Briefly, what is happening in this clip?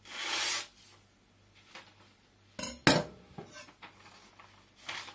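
A freshly sharpened Shirogami #1 carbon-steel gyuto slicing through a sheet of paper in a paper test of the edge, each cut a brief hissing stroke.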